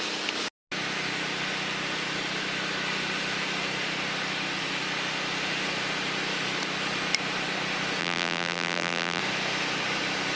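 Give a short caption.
A small engine running steadily, a constant hum under an even hiss.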